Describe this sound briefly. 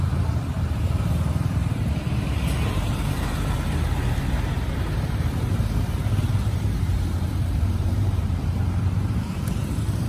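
Road traffic passing close by: the engines of lorries, cars and motorcycles make a steady low rumble, and a vehicle horn toots.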